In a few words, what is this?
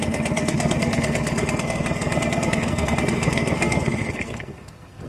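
outboard motor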